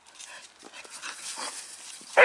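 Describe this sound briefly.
Wolfspitz (keeshond) dogs at rough play.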